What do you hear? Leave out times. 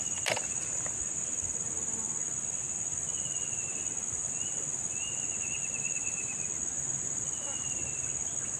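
Steady high-pitched drone of insects such as crickets.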